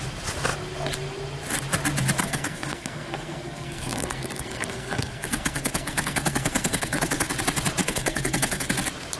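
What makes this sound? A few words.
felting needle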